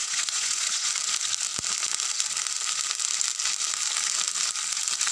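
Water boiling hard in a steel kadhai: a steady crackling hiss of bubbles, with a brief soft knock about one and a half seconds in and another at the end as coriander vadis are dropped into the pan.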